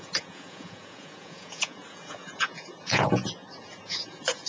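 Cardstock and chipboard pieces being handled on a cutting mat: a few faint clicks and taps, with one louder rustling knock a little after three seconds in.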